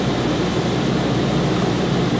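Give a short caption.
Oliver 6310 oscillating edge sander running with a steady hum from its motor and 6-inch by 108-inch belt.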